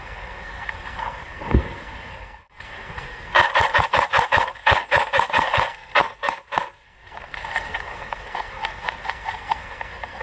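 Airsoft rifle firing a rapid string of about sixteen shots at roughly five a second, lasting about three seconds, after a single dull knock.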